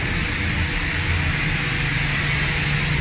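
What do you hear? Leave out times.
Steady low mechanical hum with an even hiss over it, from a motor or engine running nearby.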